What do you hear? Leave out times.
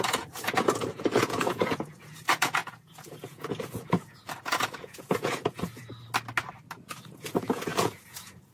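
Plastic toy kitchen pieces clattering and a cardboard box being handled, in an irregular string of knocks, clicks and rustles.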